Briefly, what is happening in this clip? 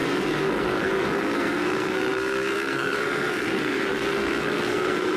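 Motorcycle engines of a riding group running and pulling away, with road and wind noise.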